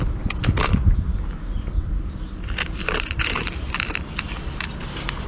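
Orange tabby cat eating from a plastic bowl close to the microphone: an irregular run of crunching chews and small clicks.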